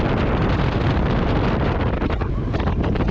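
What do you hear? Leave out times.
Wind rushing hard over the microphone of a moving KTM 390 Adventure, with its single-cylinder engine running underneath.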